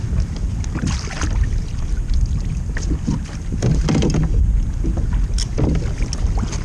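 Wind rumbling on the microphone and water lapping against a plastic fishing kayak. Several sharp knocks sound over it, the loudest about three and a half seconds in, as the landing-net handle and gear bump the hull while a hooked fish is brought alongside.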